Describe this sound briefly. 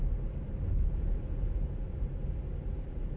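Steady low rumble of a car driving on a wet road, heard from inside the cabin: tyre and engine noise at cruising speed.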